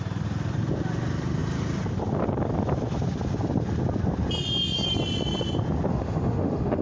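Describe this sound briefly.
Motorcycle riding along a road, its engine running steadily under a rush of wind noise.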